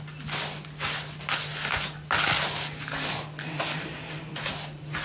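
Dry boilie ingredients being mixed together in a bowl: repeated scraping, rustling strokes about two a second, with one sharper knock a little past two seconds in.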